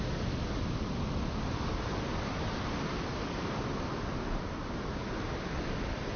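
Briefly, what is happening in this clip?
Ocean surf breaking and washing up over the shallows of a sandy beach.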